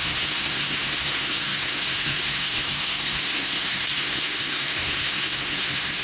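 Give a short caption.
Chicken thighs and steaks sizzling on a ridged grill plate, a steady crackling hiss of frying meat.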